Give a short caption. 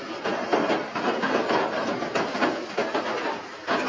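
Rain pattering, a dense stream of small ticks and taps that swells and eases.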